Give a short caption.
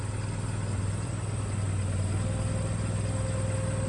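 Ford 6.7-liter turbo-diesel V8 idling steadily, with a strong low, even hum, heard from beneath the truck.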